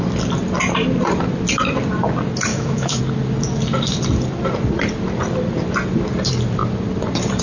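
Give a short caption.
A person chewing and biting food, heard as faint, irregular wet mouth clicks with occasional small crunches.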